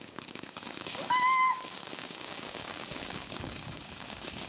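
Ground fountain firework spraying sparks, with a dense crackling hiss that starts suddenly. A brief high-pitched voice cries out about one and a half seconds in.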